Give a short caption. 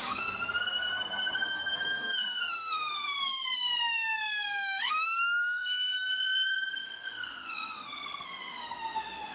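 Ambulance siren on wail: a quick rise in pitch.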